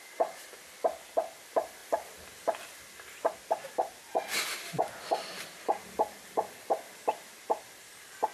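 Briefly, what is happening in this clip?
Broody barred hen clucking on her nest.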